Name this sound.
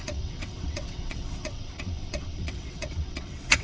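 flasher relay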